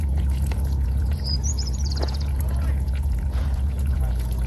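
A bird gives a short high chirp and a quick trill about one and a half seconds in, over a steady low rumble.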